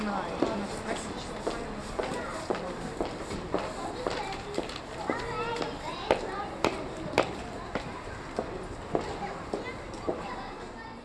a man checking litterbin at Lasnamae shopping centre, Tallinn
litter bin, woman, kid
Tallinn, Estonia